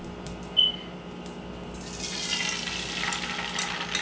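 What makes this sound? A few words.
frying eggs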